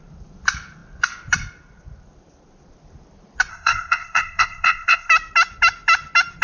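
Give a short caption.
Wild turkey calls, played on a phone.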